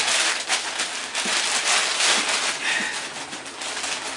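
Plastic bags crinkling and rustling as they are handled and rummaged through, a dense run of crackles.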